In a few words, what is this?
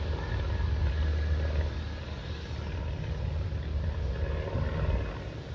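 jet airliner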